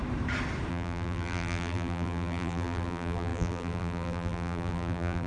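Road traffic running steadily, a general low rumble of vehicles.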